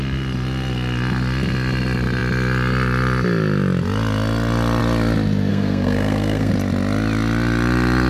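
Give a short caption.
Small dirt bike engine running under throttle as the bike rides closer, growing gradually louder.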